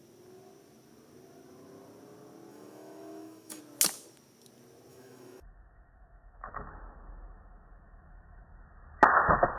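A recurve bow shot: the string's release and the arrow striking a poker chip come as one sharp crack about four seconds in. The same shot then plays again slowed down, deep and muffled: a dull thud, then a loud low smack of the hit near the end.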